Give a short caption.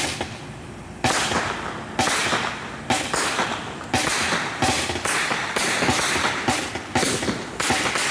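Black Cat Rapid Fire 66-shot firework cake firing.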